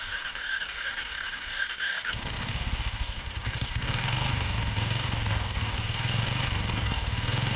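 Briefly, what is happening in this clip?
2005 Royal Enfield single-cylinder motorcycle engine being started.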